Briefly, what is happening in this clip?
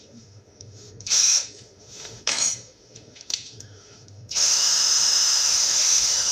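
Cordless drill-driver running unloaded in short trigger pulls: two brief whirs, a click.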